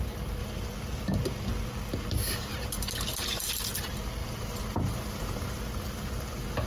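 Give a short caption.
Thick masala paste cooking in a nonstick kadai, bubbling and spitting.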